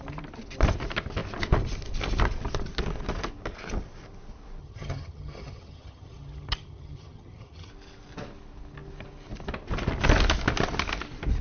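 Large paper map being handled and shifted right against the microphone: irregular rustling and crackling of the paper with sharp knocks and bumps, loudest near the end.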